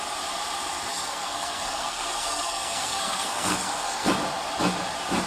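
Steam locomotive letting off a steady hiss of steam, joined about two-thirds of the way in by a slow run of exhaust beats, about two a second.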